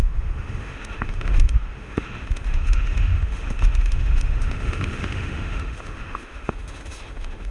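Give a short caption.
Wind buffeting the microphone in gusts over the rattle of a land yacht rolling fast across sand.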